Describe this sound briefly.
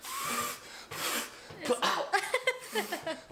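Hand-scrubbing a stuck-on non-stick frying pan in a kitchen sink.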